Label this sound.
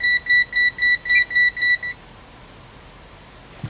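multimeter beeper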